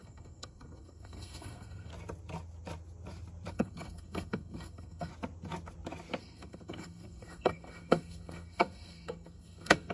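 Screwdriver turning the worm screw of a hose clamp, tightening it on the intake duct at the mass airflow sensor housing: a run of irregular small clicks and ticks, growing sharper and more frequent toward the end.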